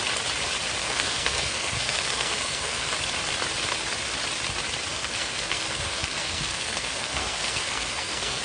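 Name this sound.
rain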